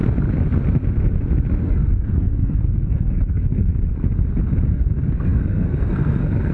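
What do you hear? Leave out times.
Honda CB500 motorcycle engine pulling at track speed, mixed with heavy wind rush on the microphone.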